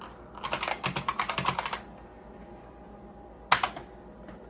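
Keyboard of an IBM PS/2 Model 25-286 being typed on: a quick run of about a dozen keystrokes entering a short DOS command, then about two seconds later a single louder keystroke, the Enter key, that starts the directory listing.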